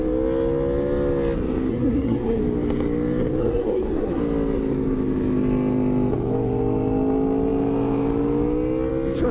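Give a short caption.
Aprilia RSV4 V4 engine with a Yoshimura exhaust, heard onboard, its pitch rising and falling again and again as the throttle is opened out of each curve and rolled off into the next. Steady wind rush on the microphone runs underneath.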